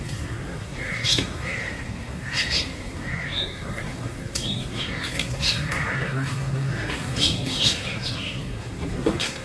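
Close-up mouth sounds of a man chewing roti, with scattered wet clicks and lip smacks, and a few short, high chirps among them.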